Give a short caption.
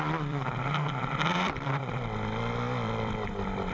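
An engine running loud, its pitch repeatedly rising and falling as it revs up and eases off.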